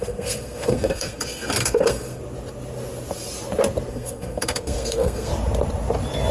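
Scattered clicks and knocks of a 1993 Acura Legend's plastic glove box being handled and opened, with a louder clatter about two seconds in.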